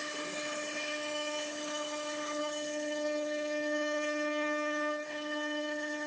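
CNC router spindle cutting into MDF board, giving a steady high-pitched whine with a brief dip about five seconds in.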